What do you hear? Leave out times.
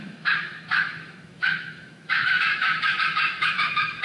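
Turkey hen cutting imitated on a mouth-blown turkey call: an old, aggravated hen answering an intruder.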